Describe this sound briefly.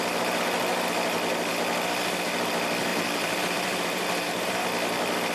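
Engine of a large radio-controlled Cap 580 model aerobatic plane idling steadily, propeller spinning.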